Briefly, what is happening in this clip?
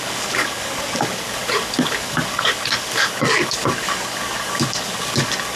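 Water dripping and trickling as wet seafood is handled and cleaned.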